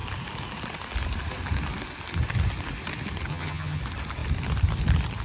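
Light rain pattering in fine, steady drops, over an irregular low rumble that swells and fades a few times.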